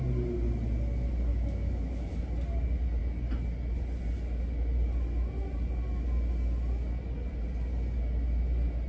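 Running sound inside a Seibu 10000-series electric train car with Hitachi IGBT inverter, braking into a station and coming to a stop. The motor's falling electric whine dies away about half a second in, leaving a steady low rumble.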